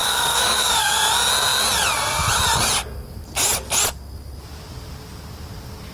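Cordless drill boring into steel: a steady motor whine that sags in pitch as the bit bites, stopping about three seconds in. Two short bursts of the drill follow.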